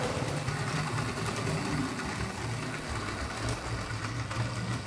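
Hornby R063 'Britannia' OO gauge model locomotive running on track: a steady electric motor and gear hum with light rattling, gradually getting quieter. The motor runs freely now that its bent casing, which had knocked the gears out of line and locked them, has been straightened.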